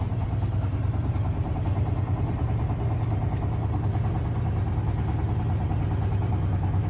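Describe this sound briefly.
Boat engine idling, a steady low running sound.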